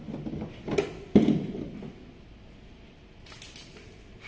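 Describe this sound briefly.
A few irregular knocks and bumps.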